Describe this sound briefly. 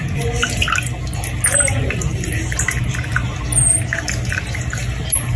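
Water dripping and splashing as a baby marmoset is washed by hand in a small bowl of water, with scattered small clicks.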